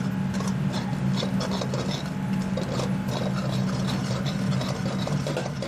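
Metal ladle scraping and stirring round an aluminium kadhai in quick, irregular strokes, roasting a thick onion-and-spice masala until it browns. A steady low hum runs underneath.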